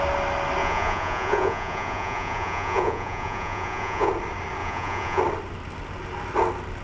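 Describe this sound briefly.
Model GWR steam tank locomotive pulling its train away.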